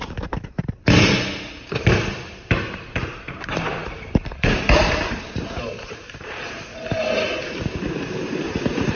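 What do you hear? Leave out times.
Hard plastic rear wheels of a drift trike rolling and sliding on a concrete floor, a rough rumble that rises and falls, with several sharp thumps and indistinct voices in an echoing room.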